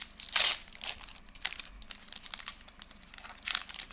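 Plastic wrapper of a Panini Prizm trading card pack crinkling and tearing as it is pulled open by hand, a run of sharp crackles. The loudest burst comes about half a second in, with another near the end.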